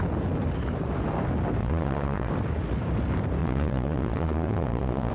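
Wind buffeting the microphone of a camera on a moving motorbike: a steady, loud, low rumble of rushing air.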